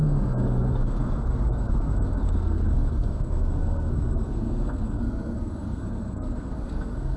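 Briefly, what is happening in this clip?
BMW M240i's turbocharged 3.0-litre inline-six heard from inside the cabin over a steady road rumble, driving a slalom course.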